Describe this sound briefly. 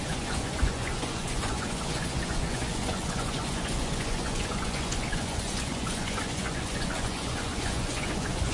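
Steady rain, with individual drops splashing close by as scattered sharp taps.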